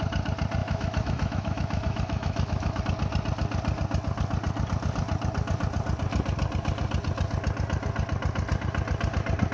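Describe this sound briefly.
Kubota single-cylinder diesel engine of a two-wheel walking tractor running steadily under load, with an even, rapid firing beat, as it pulls a disc plough through a flooded rice paddy.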